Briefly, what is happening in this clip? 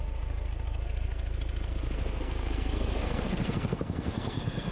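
Boeing CH-47 Chinook tandem-rotor helicopter flying low and fast, with loud rotor chop and engine whine.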